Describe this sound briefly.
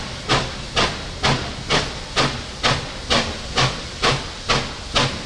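Nickel Plate Road 2-8-4 Berkshire steam locomotive No. 765 working hard on the approach.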